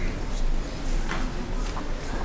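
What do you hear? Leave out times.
Murmur of a crowd talking in a large, echoing church, with a few sharp knocks.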